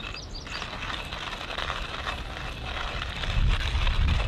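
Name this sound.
birds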